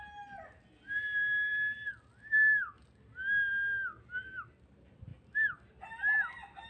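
Young rose-ringed parakeet calling: a series of drawn-out high calls, each held steady and then dropping sharply in pitch at the end.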